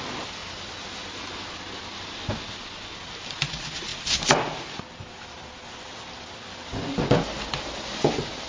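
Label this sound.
street traffic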